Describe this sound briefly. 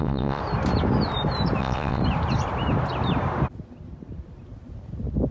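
A flock of small birds chirping in bare trees: many short, high calls over a dense steady background.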